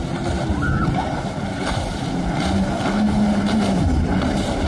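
Yamaha WaveRunner personal watercraft running at speed: a steady engine drone with a wavering pitch, over the rush of water spray.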